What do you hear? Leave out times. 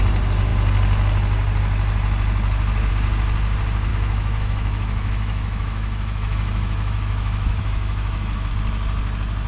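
Tractor diesel engine running steadily under load while pulling a plough, a low drone that fades gradually as the tractor moves away.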